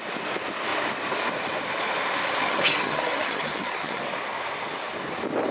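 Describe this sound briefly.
Erixx class 622 Alstom Coradia LINT 54 diesel multiple unit passing close by.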